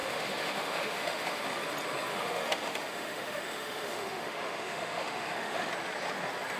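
Radio-controlled model truck driving, its motor and drivetrain giving a steady running noise together with its wheels rolling on the track. A single sharp knock about two and a half seconds in.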